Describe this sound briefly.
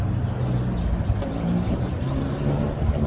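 Sailing yacht's inboard engine running at low speed as the yacht motors slowly ahead: a steady low hum whose pitch shifts slightly now and then.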